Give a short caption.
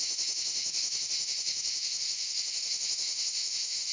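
Plebeian cicadas (Lyristes plebejus) singing: a continuous, high-pitched, rapidly pulsing drone that hardly changes in level.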